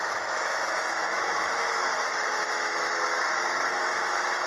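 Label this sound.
car engine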